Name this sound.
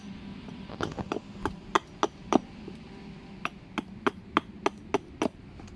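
axe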